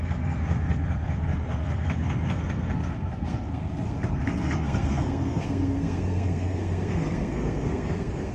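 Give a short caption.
A diesel locomotive hauling a passenger train approaches and passes.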